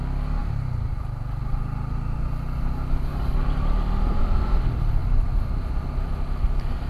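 Honda CB150X's single-cylinder engine running under way, its pitch rising twice as it accelerates, with a steady low rumble.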